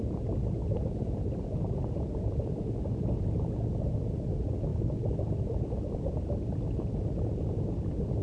Soundscapes > Nature
Small Creek Runs over Sand Bank
A gentle geophone recording of a small creek running over a tiny shore of small pebbles. Recorded using LOM Geophone Zoom F3 recorder